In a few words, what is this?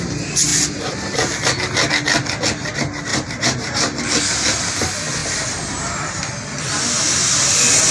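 putty knife scraping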